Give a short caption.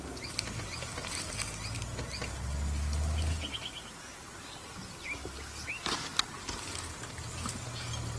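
Lion biting and pawing at a pangolin rolled into its armour.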